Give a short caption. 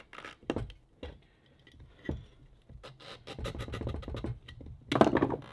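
Screwdriver scraping and clicking against a bronze raw water pump body and its rubber impeller as the impeller is worked onto the shaft, with scattered knocks of small metal parts.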